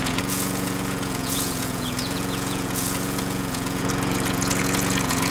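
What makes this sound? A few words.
small engine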